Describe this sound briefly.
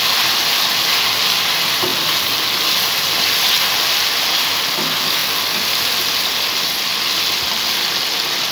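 Chopped tomatoes and onions sizzling steadily as they fry in ghee in an aluminium wok, with a few light scrapes and taps of a slotted spatula stirring them. This is the bhuna stage, where the masala is fried down for a few minutes.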